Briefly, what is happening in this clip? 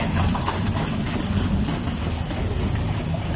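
Children's rubber rain boots splashing through shallow water on a flooded street as they run, the splashes fading as they get farther away.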